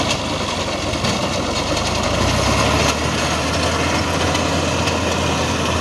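Tractor engine running steadily under load, with a low hum, as its mounted reaper cuts standing wheat.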